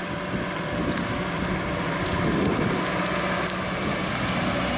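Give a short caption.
Citroën DS20's four-cylinder petrol engine running as the car drives slowly past, with tyres on the lane and wind on the microphone.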